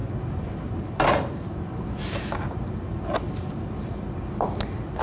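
A chef's knife knocking on a white plastic cutting board as a de-seeded serrano chile is chopped: one sharp knock about a second in, then a few lighter chops near the end.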